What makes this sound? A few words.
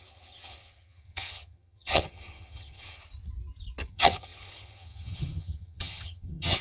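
knocks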